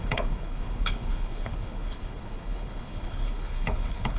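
Scattered light clicks and knocks of climbing gear, rope and metal hardware, being handled: a sharp pair right at the start, a few single ticks, then a cluster near the end.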